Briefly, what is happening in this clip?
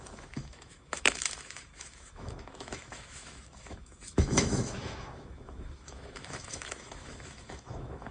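Fingers pressing and squeezing into a bowl of loose cornstarch and chalk powder, giving soft crunching in irregular bursts.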